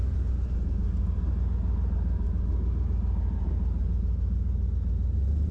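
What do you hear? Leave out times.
Turbocharged 408 LS V8 in a 1980 Ford Thunderbird heard from inside the cabin while driving.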